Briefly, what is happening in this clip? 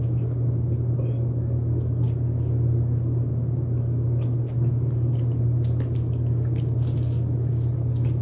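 A person biting and chewing broasted chicken, with irregular crunches scattered throughout over a steady low hum.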